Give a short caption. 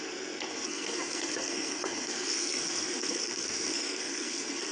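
Onions and garlic sizzling steadily in oil in an aluminium pressure cooker, with a few light scrapes and taps of a wooden spatula as they are stirred.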